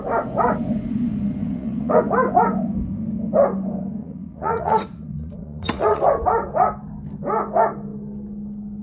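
A dog barking over and over in short runs of a few barks at a time, with brief pauses between runs, and a low steady hum underneath.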